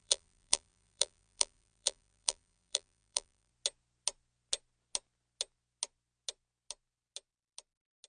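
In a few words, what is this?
ticking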